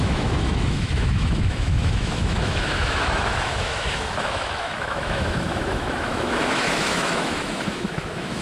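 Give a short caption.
Wind rushing over the camera microphone while sliding downhill on snow.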